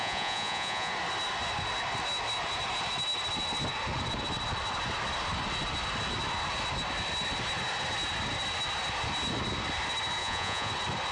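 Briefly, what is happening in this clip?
Jet engines of a Boeing 747-400 Freighter running as it taxis.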